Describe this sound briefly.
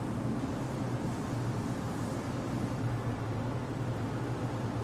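Industrial exhaust fan running steadily: a constant rush of air over a strong low hum.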